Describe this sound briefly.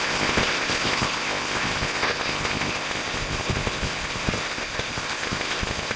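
Steady rain falling: an even hiss dotted with many small drop hits.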